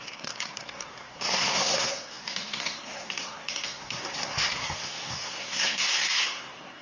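Airsoft rifles firing rapid rattling bursts, two louder ones about a second in and about five and a half seconds in, with scattered clicks of other shots in between.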